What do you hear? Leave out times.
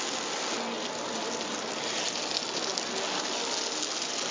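Steady sizzling hiss from a chrysanthemum-bread (pulppang) grill: batter cooking in hot molds over the flame.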